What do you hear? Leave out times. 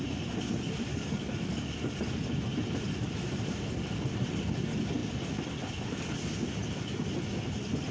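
Passenger train running at speed, its wheels on the rails making a steady running noise, heard from beside the coach's open door or window.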